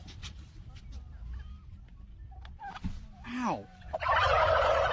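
Flock of white domestic turkeys gobbling: a few single falling calls, then about four seconds in the whole flock gobbles at once in a loud chorus. A low rumble runs underneath.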